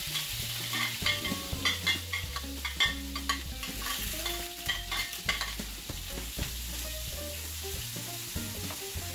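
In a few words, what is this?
frying pan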